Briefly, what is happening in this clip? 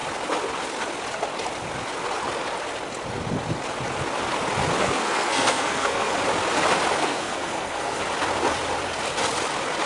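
Sea waves washing steadily, swelling and ebbing, with some wind.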